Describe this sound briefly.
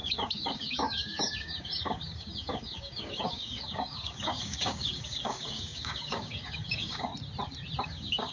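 A hatching chick cheeping continuously: rapid, high-pitched peeps, with scattered small clicks.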